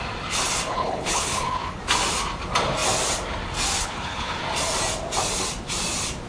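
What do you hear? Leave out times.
Aerosol can of primer filler spraying in a long run of short hissing bursts, each cut off by a brief pause, keeping an even pace throughout.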